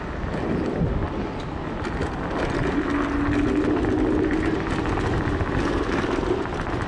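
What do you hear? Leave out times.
Steady rushing ride noise from a moving Sherman electric unicycle.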